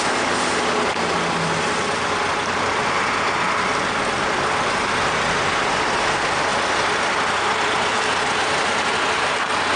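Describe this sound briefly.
Steady outdoor traffic noise.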